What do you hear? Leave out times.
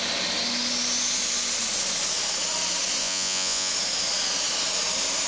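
Super stock pulling tractor's turbocharged engine running at full throttle as it pulls the sled down the track.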